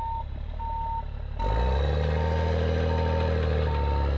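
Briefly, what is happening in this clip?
Ram 5500 wrecker's engine running and revving up and down as the truck turns around in snow.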